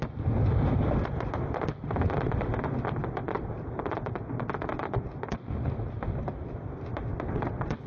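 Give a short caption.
Aerial firework shells and rockets going off in rapid succession: many sharp bangs and crackles over a continuous low background noise.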